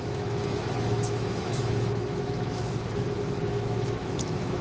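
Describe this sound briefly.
Airliner cabin noise.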